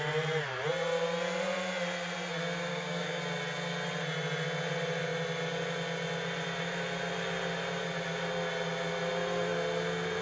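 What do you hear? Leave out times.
FPV quadcopter's brushless motors and propellers whining, the pitch rising and falling with throttle.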